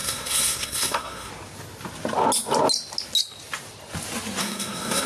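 Baby macaque giving short, high-pitched squeaks and cries about halfway through, amid rustling from being handled.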